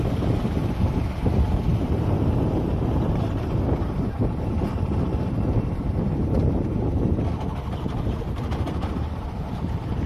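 Wind buffeting the phone's microphone while moving along a road, a dense, steady low rumble with no clear engine note.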